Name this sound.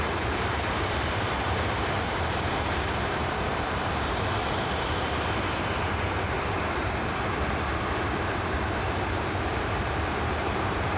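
jet aircraft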